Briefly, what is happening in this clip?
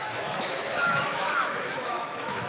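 A basketball being dribbled on a hardwood gym floor under constant crowd chatter.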